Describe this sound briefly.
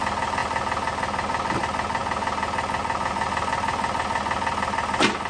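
Backhoe engine idling steadily, with a few sharp knocks of log rounds landing in its steel loader bucket.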